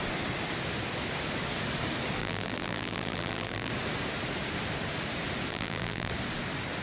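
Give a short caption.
Steady rush of a mountain waterfall's falling water, an even hiss-like noise that does not change.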